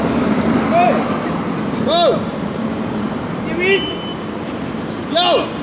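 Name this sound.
man's voice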